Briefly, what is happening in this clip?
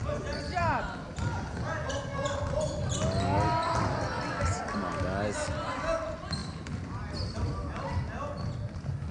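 Basketball bouncing on a hardwood gym floor during play, with the voices of spectators talking and calling out around it.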